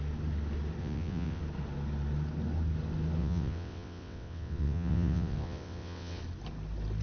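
Boat outboard motor running at low speed. About four and a half seconds in it revs up briefly and then settles back down.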